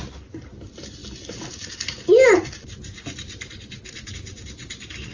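Manual toothbrush scrubbing a child's teeth: faint, quick, scratchy brushing strokes. One short voiced sound breaks in about two seconds in.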